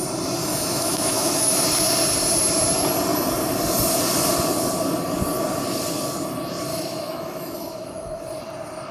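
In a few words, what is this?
model jet engine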